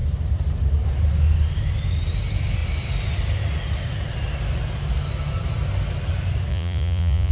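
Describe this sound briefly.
Steady low background rumble.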